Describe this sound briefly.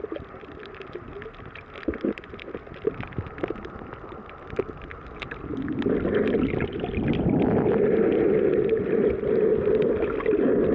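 Muffled water movement heard through a submerged camera: sloshing and gurgling surges with scattered faint clicks.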